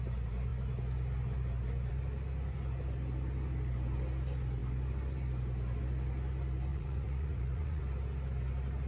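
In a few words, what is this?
truck engine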